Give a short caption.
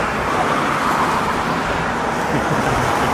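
Steady road-traffic noise from cars driving across the suspension bridge deck beside the walkway, mixed with wind on the microphone.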